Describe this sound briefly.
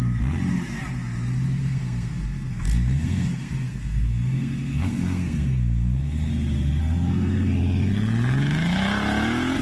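Off-road 4x4's engine revving up and down repeatedly as it works at a steep climb.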